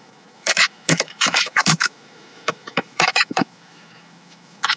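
Handling noise from a paracord keychain on a metal split ring being turned and worked in the hands: a quick run of short clicks and rustles starting about a second in, then one more near the end.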